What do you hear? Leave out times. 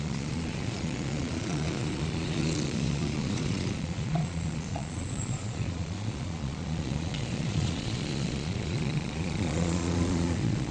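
Steady low rumble of road traffic and running engines, with faint voices in the background.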